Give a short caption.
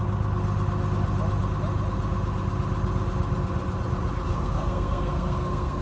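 Bristol RELH coach's engine and drivetrain heard from inside the passenger saloon, a steady low drone while under way.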